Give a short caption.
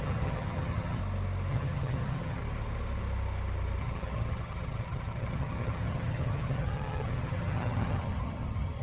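Diesel tractor engines working hard under load.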